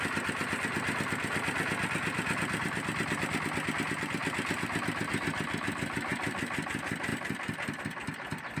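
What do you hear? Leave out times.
Small single-cylinder engine of a homemade mobile rice-huller vehicle running under way, with a fast, even chugging.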